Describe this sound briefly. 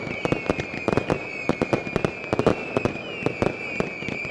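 Professional fireworks display: a rapid, unbroken string of bangs and crackles from bursting shells over a continuous high, wavering whistle.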